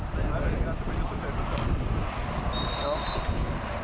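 Wind buffeting the microphone with a steady low rumble, under faint shouts from the players. About three seconds in comes one short blast of a referee's whistle.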